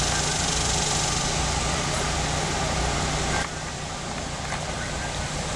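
A steady, engine-like low hum under a broad hiss, the hiss dropping slightly about two-thirds of the way through.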